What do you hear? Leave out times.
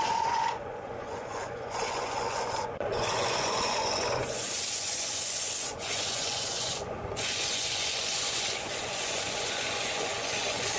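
A hooked hollowing tool cuts inside a spinning wooden piece on an electric lathe.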